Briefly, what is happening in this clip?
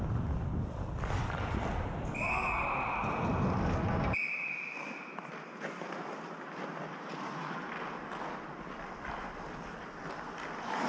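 Low rumbling movement and wind noise on a helmet-mounted camera in an ice rink.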